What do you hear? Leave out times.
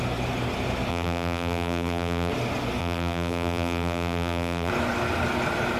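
Steady mechanical hum of running glove box equipment: a constant low tone with overtones under a hiss, the hiss shifting abruptly in level a few times.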